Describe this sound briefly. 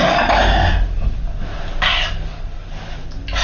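Three rough, breathy throat sounds from a person.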